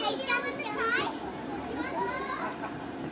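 Young children's high voices shouting and chattering as they play, loudest in a burst of squeals from about half a second to a second in, with more calls after.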